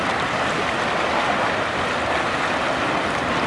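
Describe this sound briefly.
Steady rushing and lapping of water churned up by a large lake freighter's hull sliding past close along the canal pier wall.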